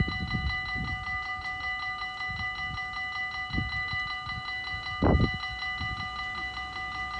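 Dutch level-crossing warning bell ringing rapidly and evenly while the barriers are down, signalling an approaching train. Low rumbles of wind on the microphone come and go beneath it, with a louder gust about four and a half seconds in.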